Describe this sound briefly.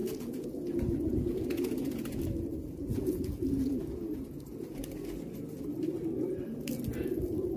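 A flock of fancy pigeons cooing together in a dense, continuous, overlapping murmur, with scattered sharp clicks through it.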